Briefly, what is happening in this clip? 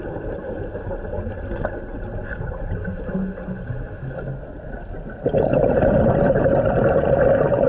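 Underwater sound of a scuba diver breathing through a regulator.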